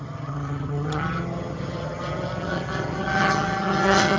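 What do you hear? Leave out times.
Radio-controlled model airplane's engine flying overhead.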